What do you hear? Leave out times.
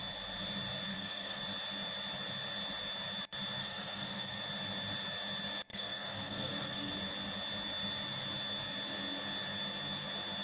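Small electric water pump running steadily while the vending controller's filling relay is on, dispensing the water.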